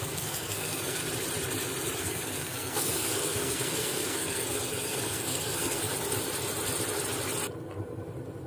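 Marinated beef frying in hot oil with onions in a pressure cooker pot: a steady sizzle over a low rumble. It grows louder and brighter about two and a half seconds in, and the high hiss drops off abruptly near the end.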